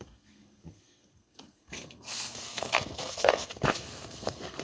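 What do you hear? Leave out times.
Paper rustling and sliding as the pages of a large picture book are handled and turned.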